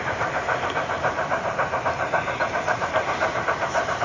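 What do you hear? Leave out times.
Ex-Canadian National 2-6-0 mogul steam locomotive No. 89 working a freight train, its exhaust chuffing in a fast, even beat.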